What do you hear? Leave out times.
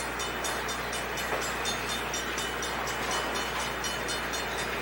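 Freight train of empty double-stack well cars rolling past: a steady noise of steel wheels on rail, with a fast, even clicking.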